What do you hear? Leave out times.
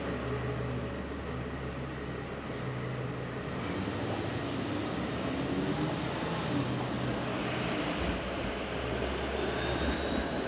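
Street traffic.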